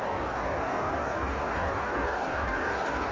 Morasko, forest path - shrivelled leaves
recorder pointed towards small forest, close to a bunch of dried leaves, lots of bird and insect activity in the forest due to very mild weather.